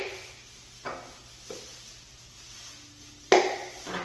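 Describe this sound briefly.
A series of sharp knocks with short ringing tails.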